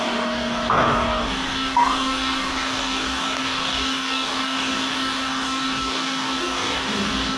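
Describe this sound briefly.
Small electric motors and gears of an RC tow truck's flatbed mechanism whining steadily as the tilted bed is brought back level.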